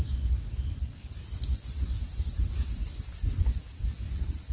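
Insects droning steadily at a high pitch, over a low, uneven rumble, with a few faint clicks.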